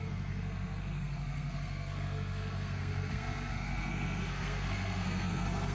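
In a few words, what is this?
engine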